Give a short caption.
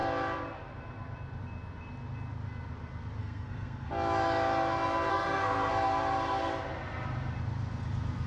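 BNSF freight train's diesel locomotives approaching with a low rumble that grows louder, the lead locomotive sounding its multi-chime air horn in a series of blasts.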